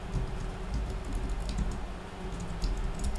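Typing on a computer keyboard: a run of light keystrokes, coming thicker in the second half.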